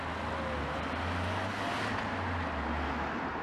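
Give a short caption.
Road traffic.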